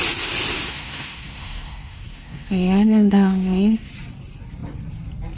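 Black plastic garbage bag rustling and crinkling as it is pulled back off a covered pot, dying away about two seconds in. About three seconds in, a short vocal sound lasting about a second.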